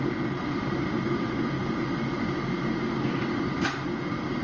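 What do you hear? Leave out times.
Steady drone of a ship's running machinery.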